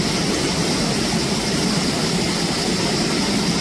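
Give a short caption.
Mountain stream rushing over rocks in a shallow cascade: a steady, loud rush of water.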